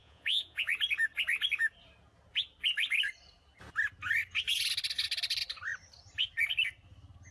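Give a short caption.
Red-whiskered bulbul singing: bright, quick warbled phrases of short gliding notes, repeated with brief pauses.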